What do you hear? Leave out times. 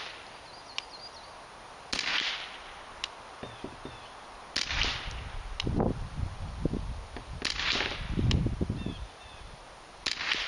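Ten suppressed .22 LR shots from a Ruger 10/22 short-barreled rifle fitted with a suppressor, each a sharp crack.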